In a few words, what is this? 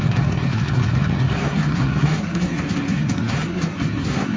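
motorcycle engine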